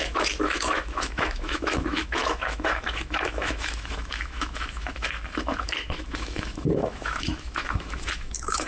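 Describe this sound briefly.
Close-miked eating: a person biting and chewing dumplings.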